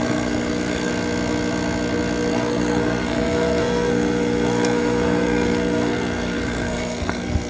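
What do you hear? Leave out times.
DēLonghi EC-702 espresso machine's vibration pump humming steadily as it pushes water through the portafilter for a double shot, espresso streaming from both spouts into the cup.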